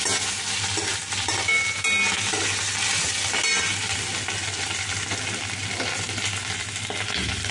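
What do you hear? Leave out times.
Small boiled potatoes frying in oil in a metal kadai, sizzling steadily, while a flat metal spatula stirs them, scraping the pan with a few sharp clinks.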